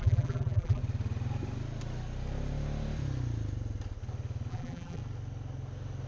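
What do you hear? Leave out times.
Honda ATV's single-cylinder four-stroke engine running under way, a steady pulsing thump.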